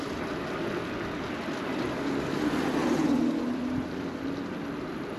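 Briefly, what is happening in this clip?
Wind and road noise from an e-bike ridden along a city street in traffic.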